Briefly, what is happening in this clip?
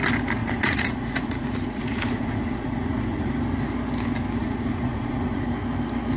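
Plastic Blu-ray cases clicking and tapping as they are handled, opened and closed: scattered sharp clicks, irregularly spaced, over a steady low hum.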